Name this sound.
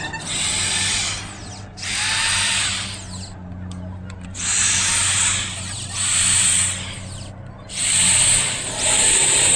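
electric screwdriver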